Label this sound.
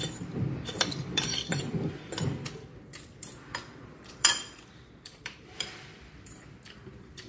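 cutlery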